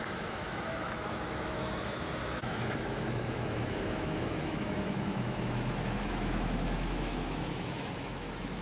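A motor engine running steadily under a dense roar, its low rumble growing heavier a little past the middle and easing near the end.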